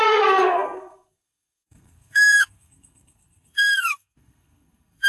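An elephant trumpeting: one loud call that falls slightly in pitch and ends about a second in. After a short pause come three short, high calls, each sliding down in pitch, spaced about a second and a half apart.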